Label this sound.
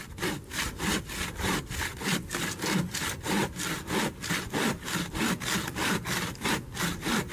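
bow saw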